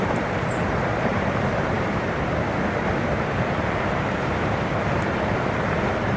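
Steady rushing outdoor background noise, with a faint short high chirp about half a second in.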